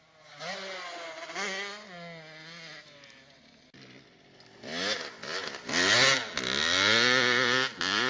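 Motocross bike engine revving, its pitch climbing and dropping again and again as the throttle is worked. The engine is moderate at first, then much louder through the second half as the bike powers hard through a corner.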